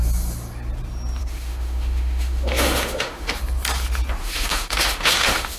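Folded paper instruction leaflet being unfolded and handled, giving a run of sharp crinkles and rustles from about two and a half seconds in until shortly before the end.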